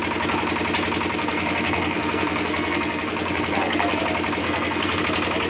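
An engine running steadily at idle with a fast, even throb.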